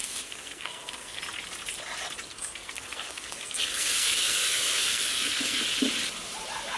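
Loud sizzling as the contents of a large pot are tipped into a hot iron wok over a wood fire, starting about three and a half seconds in and lasting about two and a half seconds, with a short knock near the end of it. Before that, a big pot of gravy is stirred with a ladle.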